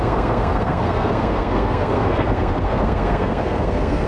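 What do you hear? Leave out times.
Motorbike riding along at a steady speed: the engine's low, even hum under a constant rush of wind and road noise on the microphone.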